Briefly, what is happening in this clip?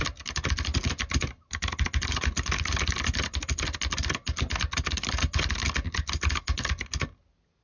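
Typing on a Royal Kludge RK100 mechanical keyboard with clicky blue switches: a fast, dense run of key clicks that breaks off briefly several times.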